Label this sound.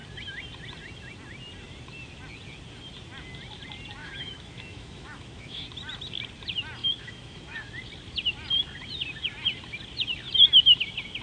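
birds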